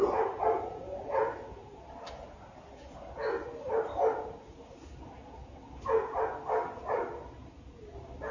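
A dog barking in four runs of several quick barks, a few seconds apart.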